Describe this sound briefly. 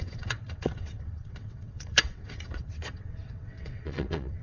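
Light metal clicks and taps of tools and parts being handled at a truck's AC compressor, scattered and irregular over a low steady hum.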